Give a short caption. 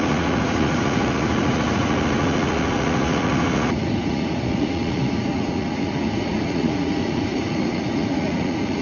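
Steady mechanical drone of running airfield machinery, with high whining tones like a turbine engine's, during aircraft refuelling. Its tone shifts abruptly several times.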